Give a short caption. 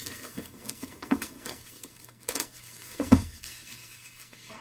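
Clear plastic wrapping crinkling as hands work it open, with a few sharp knocks on the table.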